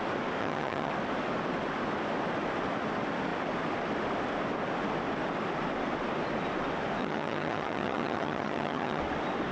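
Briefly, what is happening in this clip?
Flowing river water rushing steadily.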